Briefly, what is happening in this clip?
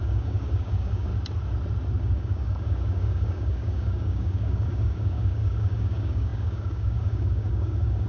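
Boat engine running with a steady low rumble.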